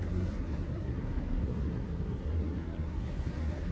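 Steady low rumble of a car on the move, heard from inside the cabin: engine and road noise.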